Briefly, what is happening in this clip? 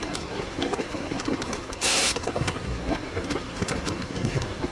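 Hand work on a fiberglass car body: scattered clicks and knocks of tools and fasteners being handled against the shell.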